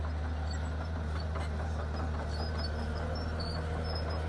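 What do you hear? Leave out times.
Shantui bulldozer's diesel engine running steadily under load.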